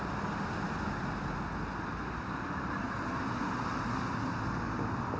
Avenue du Mont-Royal O, Montréal, QC, Canada - Busy Crossroad and whistling man, evening
Mont Royal ave, Zoom MH-6 and Nw-410 Stereo XY